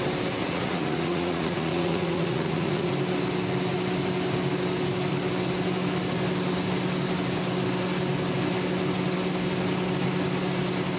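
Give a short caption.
Perkins 4006 750 kVA diesel generator engine running steadily and loudly.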